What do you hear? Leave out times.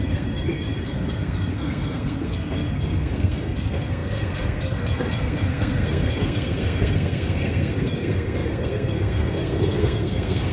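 Freight train of covered hopper cars rolling past: a steady rumble of steel wheels on the rails, with a fast, even clicking running through it.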